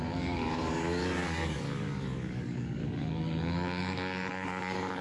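Flat-track racing motorcycles at full throttle. The engine tones rise and fall twice as bikes pass, loudest about half a second in and again around three and a half to four and a half seconds in.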